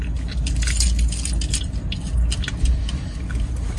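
Peanuts rattling and clicking in a can as it is tipped up to the mouth and handled, a run of small light clicks over a low steady hum.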